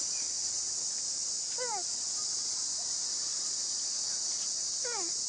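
Steady high drone of crickets or cicadas, with a baby monkey giving two short, thin cries that slide down in pitch, about one and a half seconds in and again near the end.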